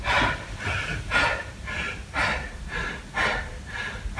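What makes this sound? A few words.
breathing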